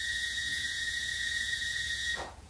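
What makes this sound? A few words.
tone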